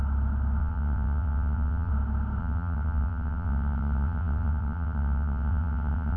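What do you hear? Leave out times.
Cessna 172 Skyhawk's piston engine and propeller droning steadily in flight, heard inside the cabin, with no change in power.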